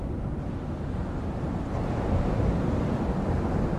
Bamburgh Lighthouse, The Wynding, Bamburgh, UK - incoming tide ...
incoming tide ... lavalier mics clipped to a bag ... in the lee of wall ... blowing a hooley ...